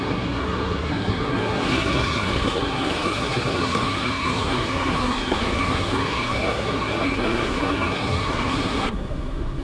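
Steady machinery noise in a trailer-building workshop. A high, steady whine comes in about one and a half seconds in and holds until near the end.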